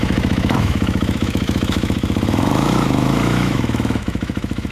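2022 Kawasaki KX450SR motocross bike's four-stroke single-cylinder engine running, with a throttle blip about two and a half seconds in that rises and falls, then dropping back to a quieter idle about four seconds in.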